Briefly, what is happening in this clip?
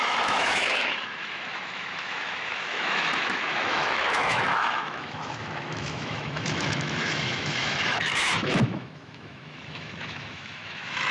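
Skateboards rolling on pavement.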